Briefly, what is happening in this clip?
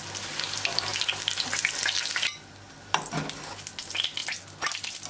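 Vegetable oil sizzling and crackling with many small pops around çiğ börek shallow-frying in a pan as they are turned with tongs.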